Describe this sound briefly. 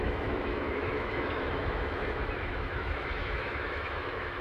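Lockheed C-130J Hercules's four Rolls-Royce AE 2100D3 turboprops running at taxi power: a steady propeller drone with a held hum of blade tones.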